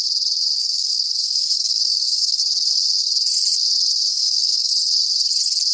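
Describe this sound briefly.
Insect chorus: a steady high-pitched trill.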